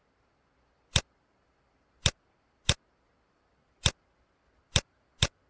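Computer mouse button clicking: about eight single sharp clicks at uneven intervals, coming quicker toward the end.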